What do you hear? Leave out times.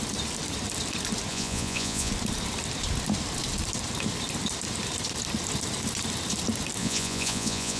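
Steady rain: an even hiss with many close drops landing as sharp, irregular ticks.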